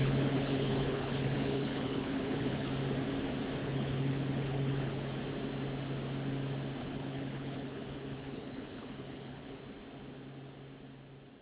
While walking, I made a stop near a wind turbine. This recording is the strong and unpleasant noise inside the wind turbine column.
La Bruyère, Belgium